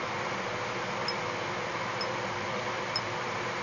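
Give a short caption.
Steady low hum and hiss of room ventilation, with faint light ticks scattered irregularly through it.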